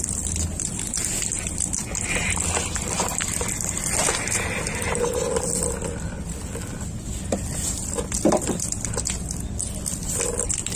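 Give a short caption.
Thin stream of water trickling and splattering onto a plastic toy tanker and wet ground, with scattered crackles and a steady high hiss.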